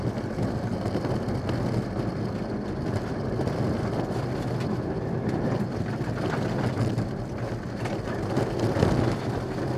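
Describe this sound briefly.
Mitsubishi Lancer Evolution VI rally car heard from inside the cabin at speed on a gravel stage: the turbocharged four-cylinder engine running hard, rising and falling with the throttle, over steady gravel and tyre noise.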